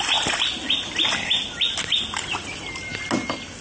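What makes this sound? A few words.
bird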